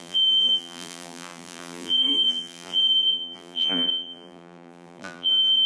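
Household smoke detector going off in a series of loud, high beeps, about six in all, each half a second to a second long with uneven gaps, set off by smoke from olive oil overheating in a frying pan.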